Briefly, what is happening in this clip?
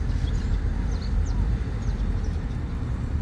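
Outdoor ambience: a steady low rumble under many short, faint, high bird chirps scattered throughout.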